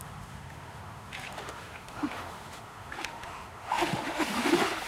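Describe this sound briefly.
Legs wading through knee-deep muddy water, sloshing and splashing.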